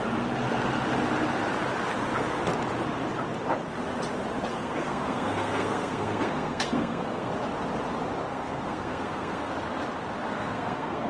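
Steady road traffic noise of cars and vans driving past on a city street.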